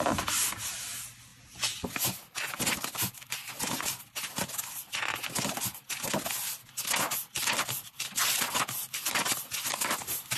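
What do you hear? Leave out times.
Paper pages of a sticker activity pad being turned one after another.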